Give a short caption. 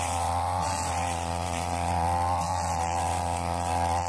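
RYU backpack brush cutter engine running at high speed while its blade cuts tall, thick grass.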